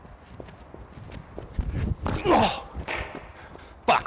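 A cricket fast bowler's running footfalls on artificial turf during his run-up, picked up close by a microphone he wears, as a string of sharp steps. About two and a half seconds in there is a short vocal sound from the bowler.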